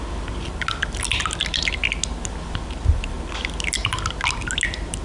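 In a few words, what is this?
spatula stirring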